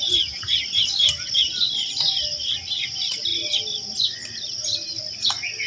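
Many birds chirping over a steady high insect drone, with a few sharp clicks scattered through.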